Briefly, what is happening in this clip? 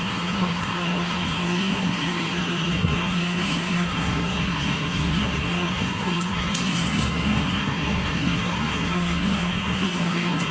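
Steady mechanical hum of running air-conditioning units, a constant low drone with fainter steady higher tones and a few faint ticks.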